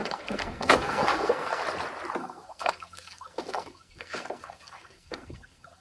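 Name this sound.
water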